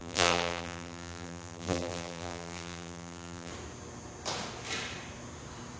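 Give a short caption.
Four sharp metallic knocks, each ringing briefly, from a threaded camshaft-bearing puller being worked with a wrench in a cast-iron tractor engine block as it drives out the cam bearings.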